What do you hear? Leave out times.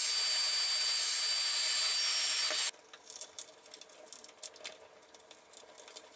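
Handheld heat gun blowing hot air onto heat-shrink tubing on soldered wires.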